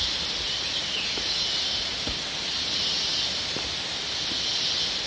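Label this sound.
insects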